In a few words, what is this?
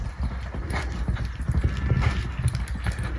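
horse hooves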